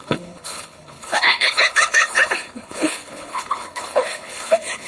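High-pitched laughter: a quick run of short 'ha' bursts about a second in, tailing off into softer giggles.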